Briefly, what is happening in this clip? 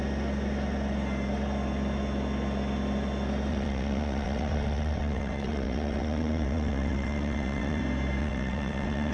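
Kubota BX23S tractor's three-cylinder diesel engine running steadily at a constant speed while the backhoe arm is worked.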